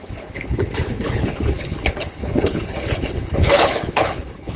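Stainless steel jar of a Bajaj mixer grinder being set and twisted onto its plastic motor base and its lid pressed down. Irregular clicks, scrapes and knocks of metal on plastic, louder for a moment near the end; the motor is not yet running.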